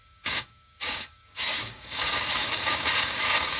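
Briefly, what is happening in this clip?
Compressed-air blow gun hissing into a steel brake line: two short blasts.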